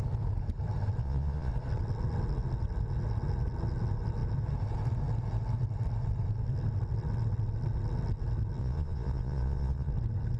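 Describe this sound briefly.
Steady low rumble of wind buffeting a handlebar-mounted action camera, mixed with tyre noise of a road bike rolling on tarmac.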